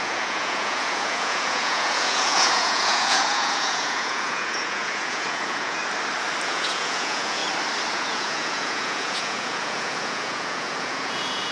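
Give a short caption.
Steady road and traffic noise heard from a moving vehicle.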